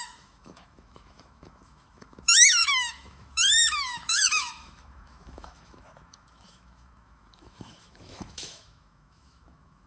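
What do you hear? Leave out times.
A squeaky dog toy squeezed repeatedly in a pug's mouth.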